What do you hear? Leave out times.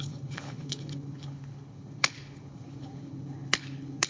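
Japanese nata, a thick chisel-edged chopping blade, chopping small branches: sharp wooden chops.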